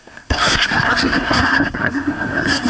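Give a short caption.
Rubbing, scraping and knocking from a camera worn on a Springer Spaniel puppy as it moves about, with many small clicks.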